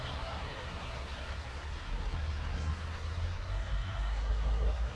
all the mornings of the ... - jul 7 2013 sunday 08:53
Maribor, Slovenia, 7 July 2013